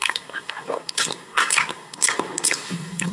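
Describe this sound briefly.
ASMR mouth sounds close to the microphone.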